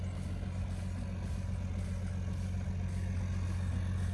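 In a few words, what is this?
engine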